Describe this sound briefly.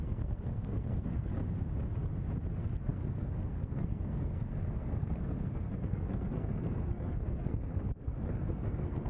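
Motorbike engine running steadily while riding along, mixed with wind noise on the microphone.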